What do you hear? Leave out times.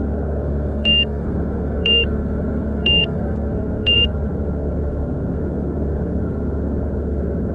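Steady drone of a Van's RV-12iS's Rotax 912 iS engine in climbing flight.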